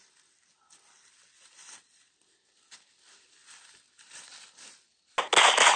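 Footsteps crunching through dry fallen leaves, a step every half second to a second. Near the end comes a much louder crackling rush of leaves lasting about a second.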